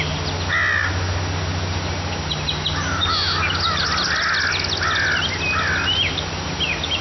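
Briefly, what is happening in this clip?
Outdoor ambience of birds calling repeatedly in short clusters, over a steady low hum.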